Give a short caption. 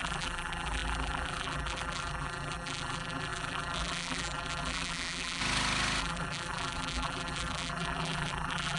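Agrison mini excavator's engine running steadily while the machine digs. The note swells briefly several times as the boom and bucket work.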